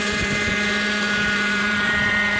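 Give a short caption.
Radio-controlled scale helicopter with an MD 500-style body, its rotors and drive giving a steady whine of several held pitches that grows louder as it flies in low and comes down close by.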